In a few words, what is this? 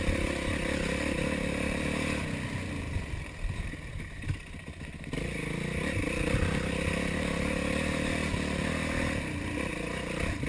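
dirt bike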